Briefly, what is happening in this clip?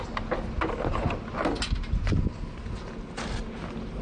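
Irregular knocks and clatters from curbside junk being handled and set down, including a metal plant stand, over a low rumble.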